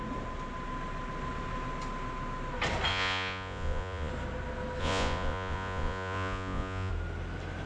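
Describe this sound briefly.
Tractor engine running with a steady high whine that rises in pitch and falls back again several times as the engine is revved, working the rear linkage to pick up and load a wrapped silage bale. A few sharp clunks of metal knock through it.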